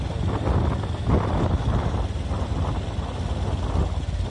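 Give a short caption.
Steady low rumble of a moving vehicle with wind on the microphone.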